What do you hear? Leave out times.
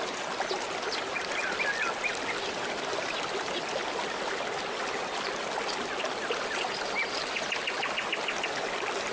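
Shallow, rocky mountain river flowing steadily over stones, a constant rush of water. Birds call now and then over it.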